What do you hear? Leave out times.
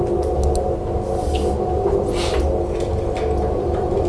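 A steady electrical hum made of several tones, with a few faint clicks and taps from handling equipment at a desk.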